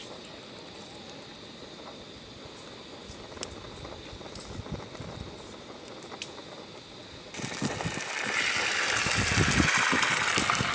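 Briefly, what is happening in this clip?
Low steady hiss with scattered faint clicks.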